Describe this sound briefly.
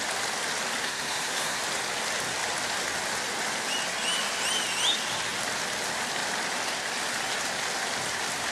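A large concert audience applauding steadily after an opera aria, with a few whistles and cheers rising above the clapping.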